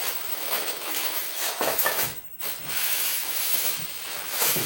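Polystyrene foam packing trays rubbing and scraping against each other and the tabletop as the top layer is slid off and set down, with a few light knocks.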